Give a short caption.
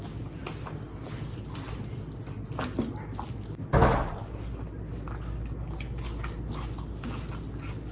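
Close, wet eating sounds: a hand squishing rice and curry together.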